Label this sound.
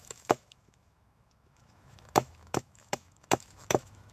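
hatchet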